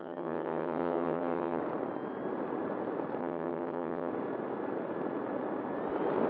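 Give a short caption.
E-flite Turbo Timber RC plane's electric motor and propeller throttling up while taxiing, heard from its onboard camera.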